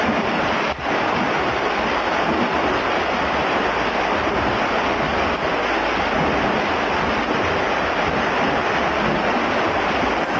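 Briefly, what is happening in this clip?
Swimmers splashing in an indoor pool: a steady wash of water noise.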